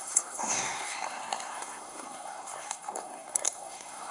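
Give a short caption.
Clothing rustling and fabric brushing against a body-worn camera during a hands-on pat-down search.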